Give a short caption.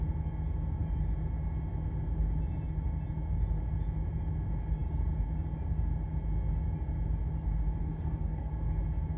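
Fukuoka municipal ferry's engine running steadily underway, a constant drone with several steady hums, over the rush of water from the boat's wake.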